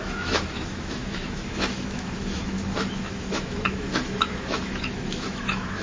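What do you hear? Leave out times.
Close-miked chewing of a mouthful of stir-fried vegetables and noodles, with many small, sharp crunches and mouth clicks at an irregular pace.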